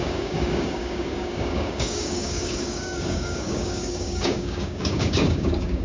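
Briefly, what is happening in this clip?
Hankyu train standing at a station platform.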